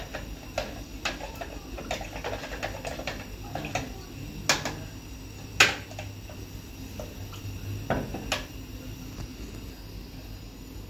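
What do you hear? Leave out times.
Kitchen handling sounds of a spoon and glassware.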